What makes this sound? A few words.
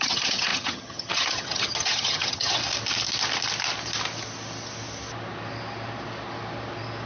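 plastic packet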